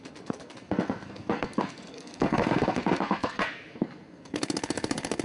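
Paintball markers firing: scattered single shots at first, a rapid burst about two seconds in, then a steady, fast stream of shots from nearly four and a half seconds in.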